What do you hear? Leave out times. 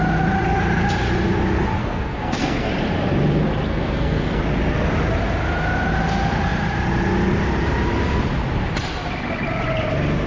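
Sodi go-kart's 270 cc four-stroke engine under load on a lap, its pitch climbing as it accelerates and falling back as it slows, over and over. A few sharp knocks cut through.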